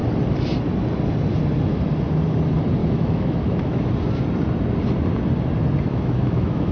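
Steady low rumble of wind buffeting the microphone, with a few faint light ticks now and then.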